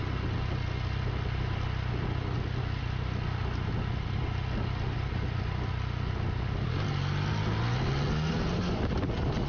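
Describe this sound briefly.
Motorcycle engine running while the bike is ridden, with wind noise on the microphone. The engine note holds steady for a stretch.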